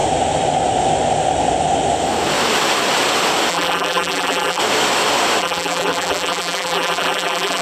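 Steady rushing of a cave stream or waterfall. Its hiss turns louder and fuller about two and a half seconds in, then holds steady.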